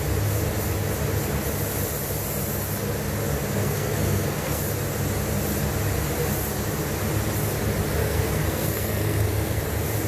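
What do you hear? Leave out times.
Steady running of spray-booth ventilation fans and airflow with a constant low hum, overlaid by the hiss of an air spray gun.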